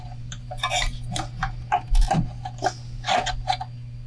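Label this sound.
handling noise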